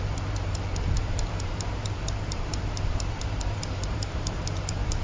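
Rapid, perfectly even ticking, about five ticks a second, over a steady low hum.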